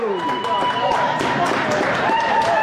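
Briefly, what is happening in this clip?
Ice hockey play heard from the rink-side stands: skates scraping, and sticks and the puck knocking against the ice and boards, under spectators' voices.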